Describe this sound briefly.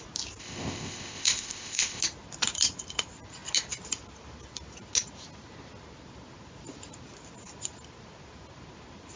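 Sharp, irregular snaps of fine tatting thread being pulled taut as double stitches are snugged into place with a plastic shuttle.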